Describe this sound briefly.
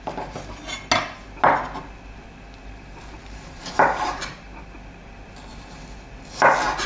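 Chef's knife slicing garlic cloves on a bamboo cutting board.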